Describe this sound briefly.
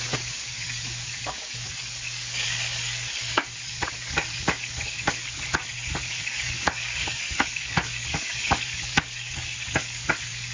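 Chef's knife chopping carrots on a wooden cutting board in quick runs of sharp knocks.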